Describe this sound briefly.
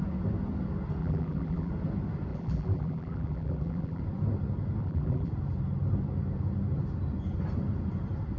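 Rapid Marine Liner electric train running at speed, heard from inside the carriage: a steady rumble of wheels on rail.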